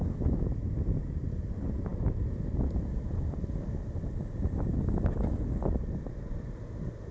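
Longboard rolling fast downhill on asphalt: a loud, steady rumble of wheels on the road mixed with wind buffeting the microphone, with scattered sharp clicks and knocks at the start and again about four and a half to five and a half seconds in.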